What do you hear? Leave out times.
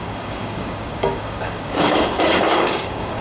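Wooden support boards and metal parts clattering and knocking as the boards are pulled out from under an air compressor hanging from an engine hoist.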